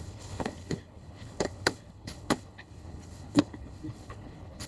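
A metal hand tool knocking against a black HDPE water pipe: about eight short, sharp knocks at irregular intervals, the loudest a little under two seconds in and about three and a half seconds in.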